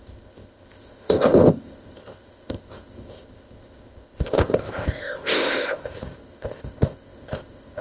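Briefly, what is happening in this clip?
Tabletop crafting handling noise: scissors trimming wired ribbon with faint snips and clicks, a few knocks on the table.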